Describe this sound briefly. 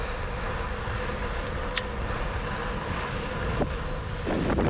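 Steady low rumble of wind on the microphone and bicycle tyres rolling on asphalt, swelling a few times as motor vehicles pass on the road alongside.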